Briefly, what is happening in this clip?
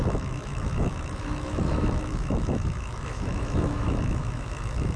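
Road noise from a moving RadRunner e-bike, with motor traffic around it.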